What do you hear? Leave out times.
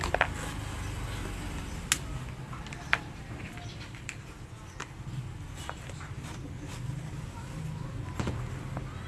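Shoelace being threaded through the eyelets of a white leather sneaker: soft rubbing and rustling with a few sharp little clicks.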